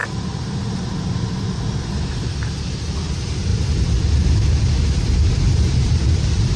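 High-pressure water jets of an automatic car wash hitting the car's body and windshield, heard from inside the closed cabin as a steady low rumble that grows louder about three and a half seconds in.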